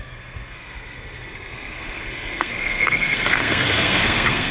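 Twin-engine jet airliner on final approach passing low overhead: a rushing engine noise that grows steadily louder, with a steady whine, and is loudest about three to four and a half seconds in.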